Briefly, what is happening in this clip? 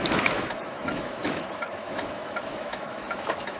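A car heard from inside the cabin as it drives and slows down: steady engine and road noise with a light, regular ticking throughout.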